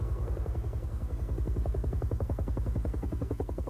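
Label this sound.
helicopter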